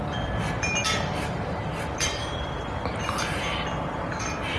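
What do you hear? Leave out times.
Wind chimes ringing with irregular light strikes, each note hanging on at several pitches, over a faint low rumble.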